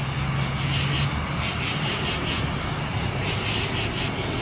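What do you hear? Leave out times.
A chorus of crickets chirping in a steady, pulsing rhythm, with a low hum underneath.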